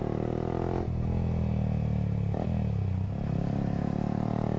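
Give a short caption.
Yamaha motorcycle with an aftermarket exhaust being ridden in third gear at a steady pace. The exhaust note is loud and holds fairly even, with small rises and dips in revs.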